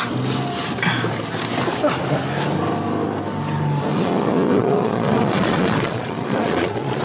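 SUV engine running under load as it drives up and over sand dunes, heard from inside the cabin; the sound grows louder about four and a half seconds in.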